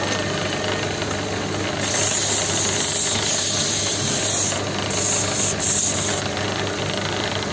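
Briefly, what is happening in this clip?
Power-driven wood lathe running with a steady hum while a hand-held turning chisel cuts a spinning wooden spindle, the cuts coming as spells of hissing and scraping.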